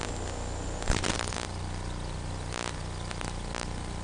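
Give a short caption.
Videotape playback noise.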